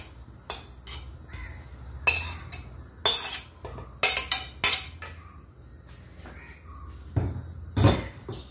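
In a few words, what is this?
ladle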